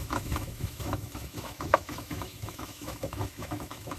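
Wooden spoon stirring Brussels sprouts and carrots as they sauté in a nonstick frying pan: irregular scrapes and light knocks of the spoon and sprouts against the pan, one louder knock about two seconds in.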